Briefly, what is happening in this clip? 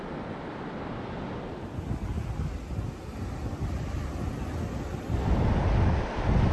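Surf washing onto a sandy beach, with wind buffeting the microphone.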